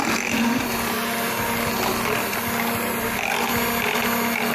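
Electric hand mixer running steadily, its twin beaters whisking eggs, sugar and oil in a glass bowl, with a few louder bursts of clatter. Near the end the motor is switched off and its hum drops away.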